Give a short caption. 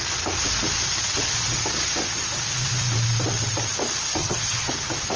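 Chopped yardlong beans and onions sizzling in oil in a non-stick frying pan while a wooden spatula stirs them.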